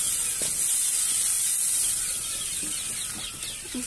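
Roti hissing on a hot iron tawa over a wood fire as it is pressed down with a cloth, steam escaping. The high hiss is strongest early and eases off toward the end.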